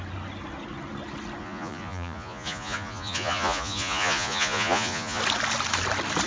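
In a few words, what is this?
floodwater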